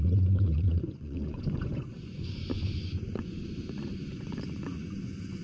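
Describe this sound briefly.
Scuba diver breathing through a regulator underwater.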